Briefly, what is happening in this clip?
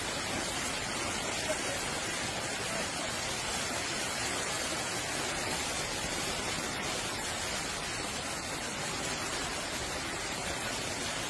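Steady hiss of a heavy downpour and running floodwater, even and unbroken.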